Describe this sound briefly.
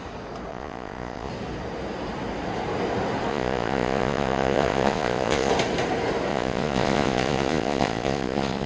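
New York City subway train passing on the track, its wheels clacking over rail joints in a steady rhythm.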